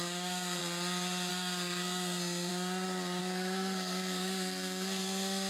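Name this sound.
chainsaw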